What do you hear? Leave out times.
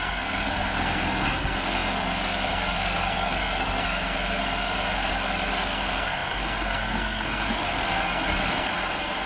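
Engine of an aquatic weed-harvester boat running steadily while the machine works through thick grass and weeds.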